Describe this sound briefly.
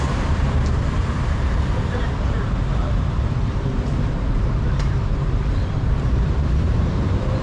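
Street traffic: cars passing along a busy road.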